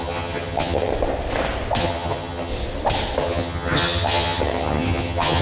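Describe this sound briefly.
Irregular sharp clicks and scuffs of a young dog's paws scrabbling and a man's feet shuffling on a rubber-matted floor while the dog tugs and shakes a rag.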